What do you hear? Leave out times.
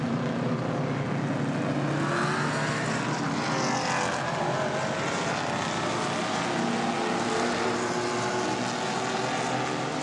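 A pack of vintage race cars on warm-up laps, several engines running at once and passing close by, their pitch rising and falling as the cars go past.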